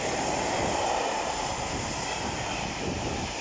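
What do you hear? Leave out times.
SNCF BB 26000 'Sybic' electric locomotive passing with a freight train of covered hopper wagons.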